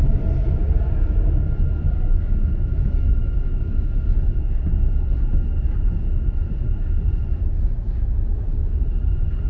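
Dubai Metro train running on its elevated track, heard from inside the carriage: a steady low rumble with a faint steady high whine that drops out briefly near the end.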